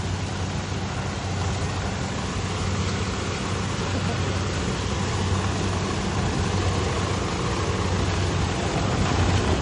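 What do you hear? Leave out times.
Kubota DC-70 Plus tracked combine harvester working through a corn crop: its diesel engine runs steadily under load, with the even rushing noise of the threshing machinery over it.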